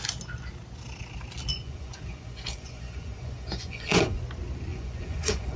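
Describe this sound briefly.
Domestic cat purring steadily, with scattered rustles and clinks over it and one sharp click late on.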